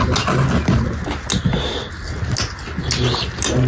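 Close-miked eating sounds of pork and rice: wet chewing and lip smacks, with irregular sharp clicks about two a second and a few short low hums through a full mouth.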